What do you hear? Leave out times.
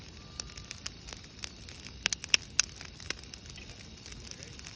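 Brush pile of dry branches burning: sharp crackles and pops all through, over a steady low rushing sound.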